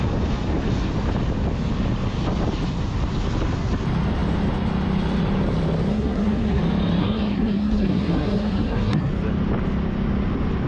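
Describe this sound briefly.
Small motorbike engine running steadily under way, with wind rushing over the microphone.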